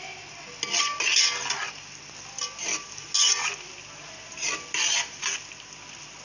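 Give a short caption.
Metal ladle scraping and clanking against the side of a steel pot while stirring chopped cabbage, capsicum and carrot.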